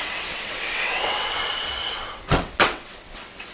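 A person breathing audibly, with two sharp clicks about two seconds in.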